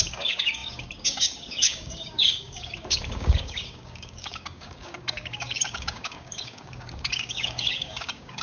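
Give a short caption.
A flock of budgerigars chattering, with many overlapping high chirps and warbles. A few dull low thumps come through.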